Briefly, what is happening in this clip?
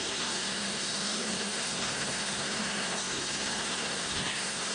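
Turbocharged engine with an open, unfiltered turbo compressor inlet run hard.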